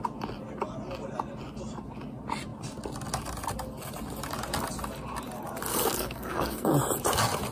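Close-up mouth sounds of a bite into a crisp-fried birria taco: a few small clicks, then from about two-thirds of the way through a cluster of crunching and crackling as the shell is bitten, followed by chewing.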